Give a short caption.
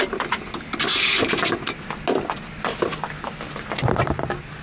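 Handling noises of turned wooden vase parts being fitted together on a threaded rod: scattered clicks, knocks and light scrapes.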